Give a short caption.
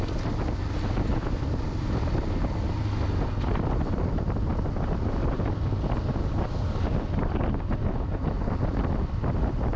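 Heavy, steady wind buffeting on a riding camera's microphone, with the motorcycle's engine and road noise running underneath.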